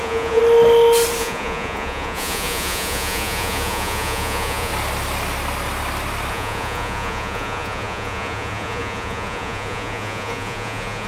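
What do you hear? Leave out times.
City street traffic: a vehicle horn gives two short honks.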